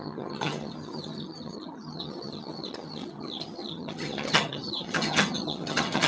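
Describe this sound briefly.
Small birds chirping in rapid runs of short, high, falling notes.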